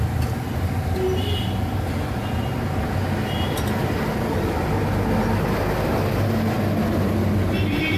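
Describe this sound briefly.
Street traffic rumbling steadily, with vehicle horns honking several times.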